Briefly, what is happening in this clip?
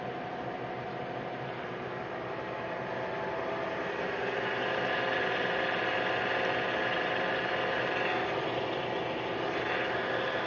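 Acer Dynamic 1440E gap bed lathe running under power, its gears whining steadily.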